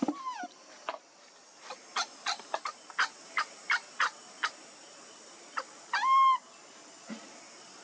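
Animal calls: a quick run of short, sharp calls, about three a second, then one longer pitched call about two-thirds of the way through.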